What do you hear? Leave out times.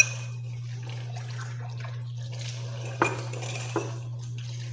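Dishes being washed at a kitchen sink: clinks and knocks of dishes and cutlery.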